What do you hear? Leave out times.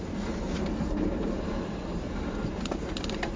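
Freight cars, covered hoppers and tank cars, rolling past close by: a steady rumble of steel wheels on the rails with scattered clicks and knocks.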